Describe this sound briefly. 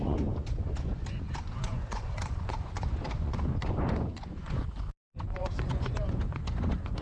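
Horses' hooves clip-clopping on a paved road at a walk: a quick run of sharp strikes from several horses over a low rumble.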